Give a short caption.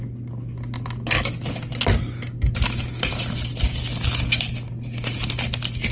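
Small plastic clicks and taps of landing-gear pieces being handled and pressed into a plastic model airliner, over a steady low hum.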